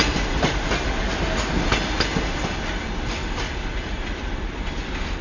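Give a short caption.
Passenger coaches rolling past close by, their wheels clattering over the rail joints in a rapid, uneven clickety-clack over a steady rolling rumble.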